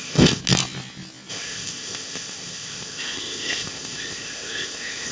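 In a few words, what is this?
impact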